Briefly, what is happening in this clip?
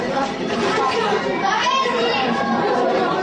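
A group of boys chattering at once, many voices overlapping so that no single word stands out.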